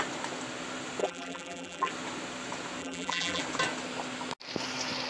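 Wooden spoon stirring chicken pieces in thick masala in an aluminium pot, with scattered knocks and scrapes against the pot over a steady sizzle of the masala frying. Near the end the sound drops out briefly and the sizzle comes back brighter.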